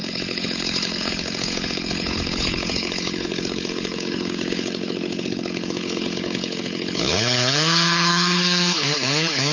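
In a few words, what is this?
chainsaw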